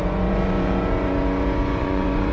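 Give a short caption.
Euclid rock truck's diesel engine revving up as the loaded truck pulls away.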